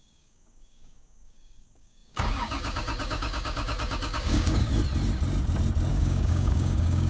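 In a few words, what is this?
car engine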